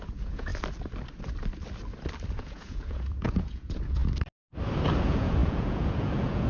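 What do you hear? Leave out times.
Footsteps and rustling through dry ferns on a path, with scattered small clicks.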